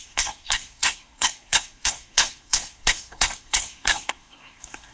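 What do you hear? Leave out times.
Hammer striking a perforated galvanized sheet-metal grater held on a bamboo pole over a wooden block.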